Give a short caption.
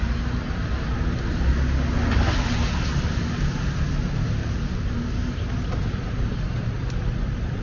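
Street traffic on rain-wet downtown roads: a steady low engine rumble.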